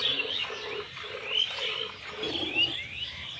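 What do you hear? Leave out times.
Small birds chirping busily in quick rising notes, over a regular swish of milk being squirted by hand from a cow's teats into a partly filled steel pail.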